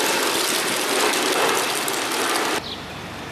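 Steady outdoor background hiss that cuts off abruptly about two and a half seconds in, giving way to a quieter background with a faint bird chirp.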